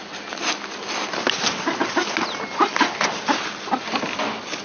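Rhode Island Red chickens clucking in short, irregular notes, with a couple of sharp clicks standing out among them.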